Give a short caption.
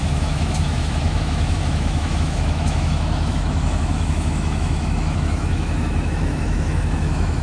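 Farm diesel engine running steadily at a constant speed, a low, unchanging drone with no revving.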